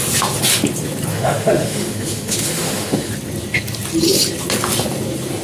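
Wooden spoon stirring macaroni salad in a plastic bowl: faint soft scrapes and squelches of the mixture, with a sharp knock at the very start. A few short, faint vocal sounds in the background.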